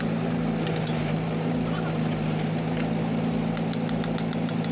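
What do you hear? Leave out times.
Borewell drilling rig's engine running at a steady pitch, with short runs of rapid sharp clicks several times over.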